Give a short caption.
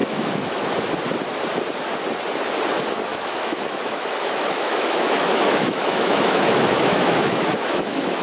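Whitewater of a river rapid rushing steadily and loudly, with wind buffeting the microphone.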